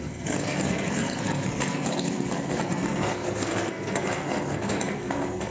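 Rusty iron gate being moved, grinding and rumbling loudly and steadily as it travels.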